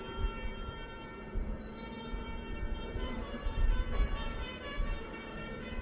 Church Matky Bozi pred Tynem
Walking the corridor from Oldtown square in noon direction the church. Tycho de Brahe came back from the trip recently.